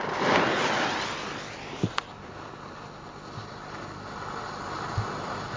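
Hissing of a lit firecracker fuse burning down, louder for about a second near the start, with a single sharp click about two seconds in.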